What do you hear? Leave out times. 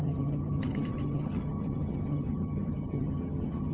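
Airliner jet engines heard from inside the cabin during take-off and initial climb: a loud, steady rumble with a steady high whine, easing slightly as the climb goes on.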